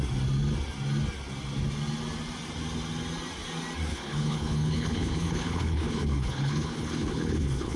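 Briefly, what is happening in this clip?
Off-road Jeep engine revving hard in repeated surges.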